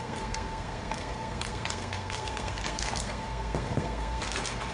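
Thin clear plastic toy bag crinkling and rustling as it is handled, in short scattered bursts of crackle.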